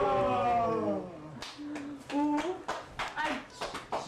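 A loud, long held vocal note, falling slightly in pitch, that stops about a second in. It is followed by a quick, uneven series of hand claps mixed with short vocal sounds.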